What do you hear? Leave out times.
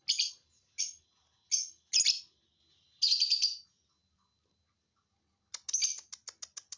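Caged lovebird doing its long 'ngekek' chatter.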